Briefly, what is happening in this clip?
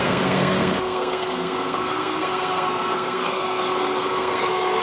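Crawler-mounted rotary drilling rig running: a steady mechanical whine held over a constant noise.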